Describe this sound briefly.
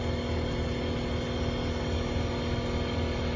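Outdoor air-conditioning unit on R-410A running: a steady hum with a low, even throb underneath.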